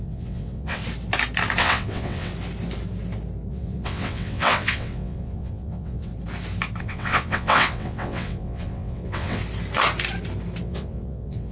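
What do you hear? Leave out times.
Practice draws from an appendix light-bearing Kydex holster. Sharp clicks and snaps come as the pistol, with its weapon light mounted, is pulled out of and pushed back into the holster, with shirt and clothing rustling between.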